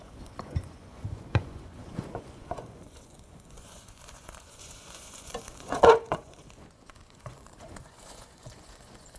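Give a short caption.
An omelette sizzles in a frying pan while a spatula scrapes and taps against the pan. One sharp knock with a short ring.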